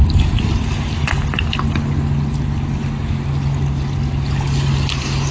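Low steady rumble and hum of an approaching car ferry's engines, over small waves lapping at a rocky shore. A few short sharp high sounds come about one to one and a half seconds in, and once more near the end.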